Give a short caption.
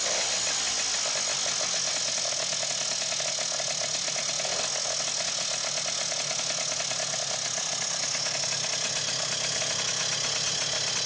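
Tomos A3 moped's two-stroke engine, fitted with a 65 cc Airsal cylinder kit and a Master sport exhaust, running steadily at idle on its stand, loud.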